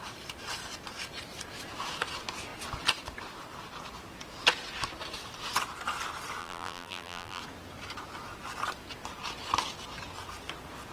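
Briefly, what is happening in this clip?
Paper and card being handled on a tabletop: rustling, creasing and scraping of an accordion-pleated paper insert.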